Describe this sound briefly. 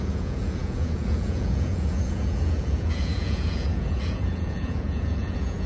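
Double-stack intermodal freight train's well cars rolling past on a curve, a steady rumble of steel wheels on rail.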